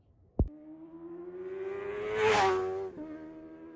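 A sharp click, then a motor vehicle engine at high revs approaching and passing by: it grows louder with a slowly rising pitch, is loudest about two and a half seconds in, and drops in pitch suddenly as it passes.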